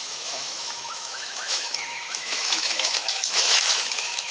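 Outdoor tree-canopy ambience: a run of rustling and crackling, loudest between about two and four seconds in, over a steady high hiss, with a few faint short chirps.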